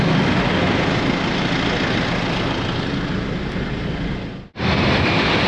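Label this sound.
car, wind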